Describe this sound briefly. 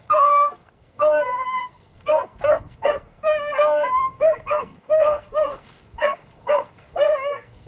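Beagle hounds baying.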